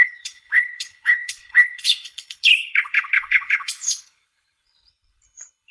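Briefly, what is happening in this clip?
Common nightingale singing in separate phrases, about six in the span, with short silent gaps between them. Each phrase runs from slow repeated whistled notes into fast rattling runs of rapid notes, some high and buzzy.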